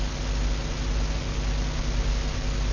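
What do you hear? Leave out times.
Steady hiss with a low hum underneath and a faint high whine, unchanging throughout: the background noise of the recording.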